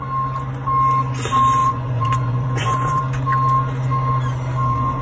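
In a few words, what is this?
reversing beeper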